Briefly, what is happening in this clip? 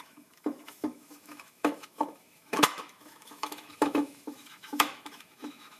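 Pressed-steel toy jeep parts, freshly powder-coated, being fitted together by hand.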